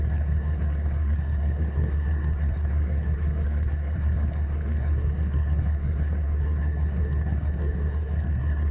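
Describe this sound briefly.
A 1995 Cummins 12-valve 5.9 L inline-six turbodiesel running steadily, heard from inside the cab, with a deep even rumble and a thin, steady high whine over it.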